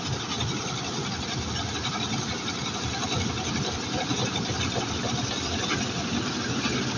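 New Holland combine harvester running close by as its header cuts standing rice: a steady, dense mechanical noise of engine and machinery with a low hum underneath. It cuts off suddenly near the end.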